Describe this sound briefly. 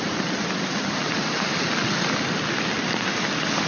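Steady rushing of fast-flowing, swollen floodwater, mixed with rain.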